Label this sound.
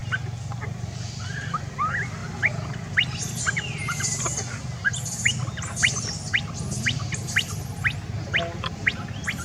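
animal chirps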